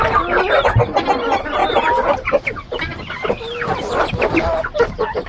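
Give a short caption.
A flock of chickens clucking, many short calls overlapping without a break.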